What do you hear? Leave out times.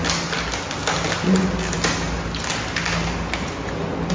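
A crinkly plastic snack bag being handled and shaken out.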